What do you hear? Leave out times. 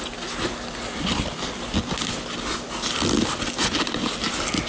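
Handling noises from a Givi EA100B soft saddlebag and its webbing straps being fitted.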